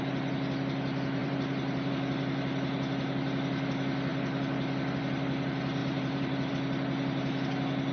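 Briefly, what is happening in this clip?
Engine of a stopped vehicle idling, heard from inside the cab: a steady low hum.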